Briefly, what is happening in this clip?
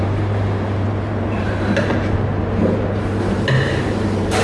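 Metal forks and spoons clinking and tapping against plates and a frying pan while eating, in scattered sharp clicks at irregular intervals, over a steady low hum.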